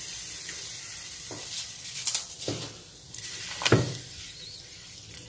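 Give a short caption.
Peppers, tomatoes and garlic sizzling softly as they roast in a hot shallow iron pan, with scattered light knocks as the vegetables are turned by hand against the metal.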